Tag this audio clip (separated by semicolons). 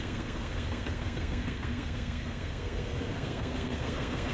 noise; ambience; ambient; field-recording